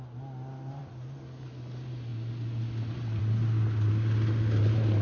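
Land Rover Freelander rally car's engine drone, steady in pitch and growing louder as the car approaches.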